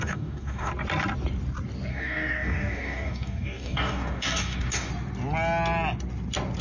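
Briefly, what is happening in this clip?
Sheep in a flock bleating, about three calls.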